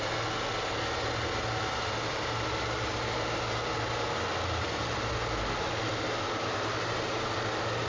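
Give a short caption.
Large rolling-road cooling fan blowing air at the car in a steady, even drone, with no revving.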